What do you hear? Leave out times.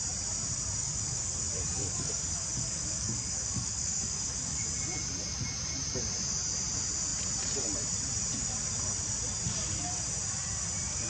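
Steady high-pitched chorus of insects, swelling and easing slowly, over a low rumble.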